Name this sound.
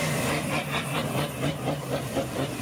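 off-road vehicle engine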